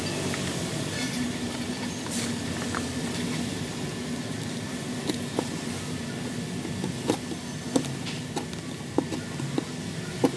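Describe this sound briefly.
Scattered sharp clicks and snaps of a utility knife and scissors cutting wooden ice cream sticks, coming in small clusters, over a steady low background rumble.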